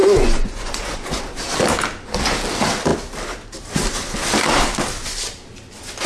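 Cardboard packing sheets being lifted and shifted in a large shipping box: irregular scraping and rustling with a few knocks, the sharpest about four and a half seconds in.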